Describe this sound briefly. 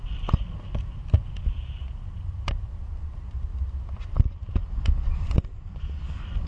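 Wind rushing over a pole-mounted camera's microphone in tandem paraglider flight: a loud, steady low rumble broken by frequent sharp crackles as the airflow buffets the mic.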